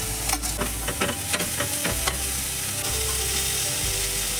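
Steel ladle clinking and scraping against a steel kadhai as chopped vegetables are stir-fried in oil, over a steady sizzle. The clinks come thick in the first two seconds or so, then the sizzle carries on more evenly.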